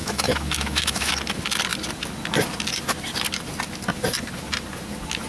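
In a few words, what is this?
coin tubes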